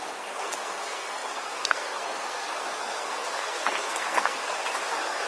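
Small creek running over a shallow riffle: a steady rush of flowing water, with a few faint clicks.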